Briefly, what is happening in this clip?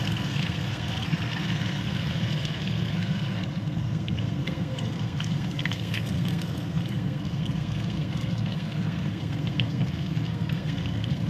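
Chicken pakora pieces deep-frying in hot oil in a cast-iron kadai.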